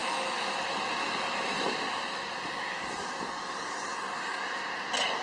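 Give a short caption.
Engines of railroad maintenance-of-way machines running as the machines roll past on the track.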